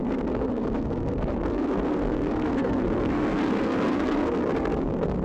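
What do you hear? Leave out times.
Steam-hauled passenger train running at speed, heard from an open carriage window: a loud, steady rush of train noise and wind buffeting the microphone.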